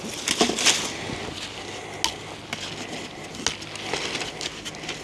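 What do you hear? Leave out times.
Small firewood being worked by hand.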